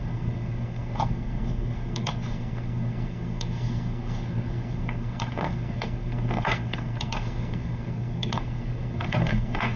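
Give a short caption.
Computer keyboard keys and mouse clicks, faint, coming at irregular intervals, over a steady low hum.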